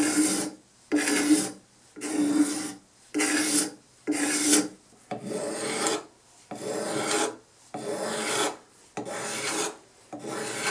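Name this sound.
hand saw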